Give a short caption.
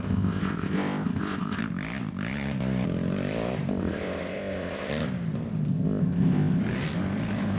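Off-road racing ATV and UTV engines revving under hard throttle on a dirt course.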